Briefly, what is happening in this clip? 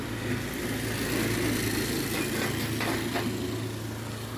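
A motor vehicle passing by.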